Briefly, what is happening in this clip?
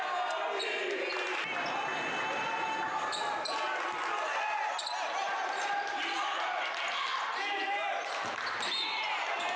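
Sound of a basketball game in a gymnasium: many voices from players and spectators shouting and calling out throughout, with the ball bouncing on the court and short sharp knocks in between.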